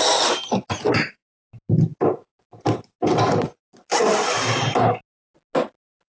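Cordless drill/driver running in two short spurts, each about a second long, driving screws into the plastic back cover of a CRT television, with brief clicks and knocks of handling between them.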